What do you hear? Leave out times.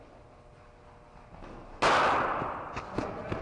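Cricket bat striking a leather ball.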